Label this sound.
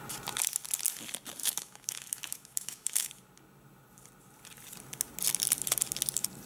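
plastic wrapper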